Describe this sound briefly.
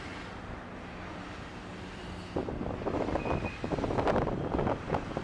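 Double-stack container train's cars rolling across a steel girder bridge.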